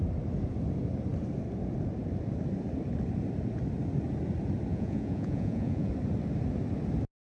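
Flash-flood water rushing through a washed-out river crossing, a steady low roar that cuts off abruptly near the end.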